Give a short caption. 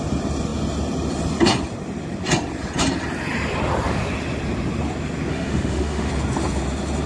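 Diesel engines of a Tata Hitachi crawler excavator and a tipper truck running steadily with a low rumble.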